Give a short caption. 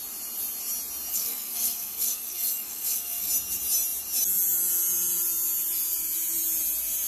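Dremel-type rotary tool running at high speed, a small abrasive bit grinding on sheet metal, with a steady motor whine.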